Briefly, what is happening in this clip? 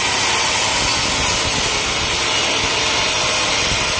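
Band sawmill running, its band blade ripping a teak log lengthwise.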